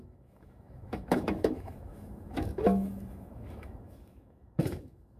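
Clunks and clatter of a steel toolbox's removable top tray being handled and lifted against the box: a quick cluster of knocks, a second cluster with a short metallic ring, then one more knock near the end.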